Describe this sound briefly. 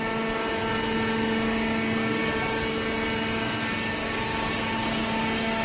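Fully automatic hydraulic waste-paper baler running: a steady humming drone from its electric motor and hydraulic pump.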